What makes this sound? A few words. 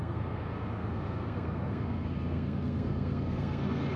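freight train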